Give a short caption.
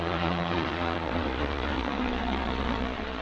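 Diesel engine of a Komatsu WA350 wheel loader running hard under load, its pitch rising and falling as the machine carries a full bucket of gravel to a dump truck and lifts it.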